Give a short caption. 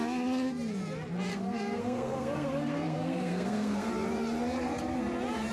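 Racing buggy engines on a dirt autocross track, revving up and falling back again and again as the cars accelerate out of and lift into the corners.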